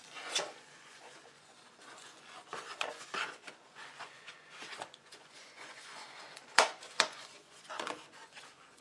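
Blue painter's tape being pulled and peeled from cardboard comic mailer boards, with the cardboard rubbing and scraping as it is handled in short scattered rustles. Two sharp knocks about six and a half seconds in are the loudest sounds.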